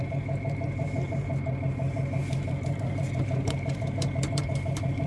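A fishing boat's engine running steadily, a loud even drone with a thin high tone above it. Several sharp clicks come in the second half.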